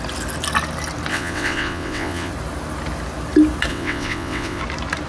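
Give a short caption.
Sparkling water poured from a plastic bottle into a glass over ice, splashing and fizzing.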